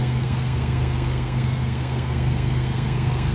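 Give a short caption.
Strong wind gusting through leafy trees and buffeting the microphone, with a steady low hum underneath.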